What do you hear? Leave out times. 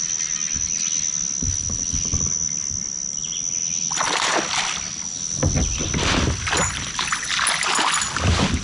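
Kayak on the water.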